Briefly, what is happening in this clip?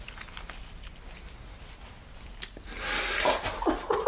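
Soft wet mouth clicks and lip smacks as peanut butter is licked off a finger and tasted.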